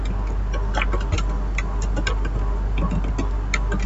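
Computer keyboard keys tapped in short irregular clicks, about three a second, as text is deleted and rearranged in a form field.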